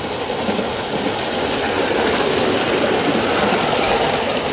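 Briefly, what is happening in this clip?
Garden-railway model freight train behind a C-19 locomotive running past on the track.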